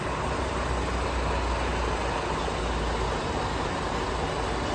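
Heavy truck diesel engine idling steadily in a large hall, its deep low hum easing off about three seconds in.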